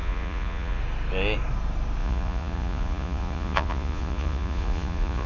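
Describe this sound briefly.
Van engine idling steadily, heard from inside the cab as a low, even rumble.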